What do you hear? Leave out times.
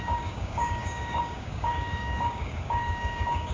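An electric multiple unit local train sounding its horn as it approaches.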